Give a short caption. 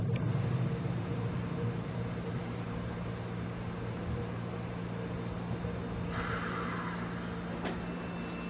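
Nankai 6000 series stainless-steel electric train running away along the line: a steady low hum and rumble.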